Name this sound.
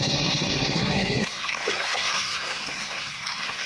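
water splashing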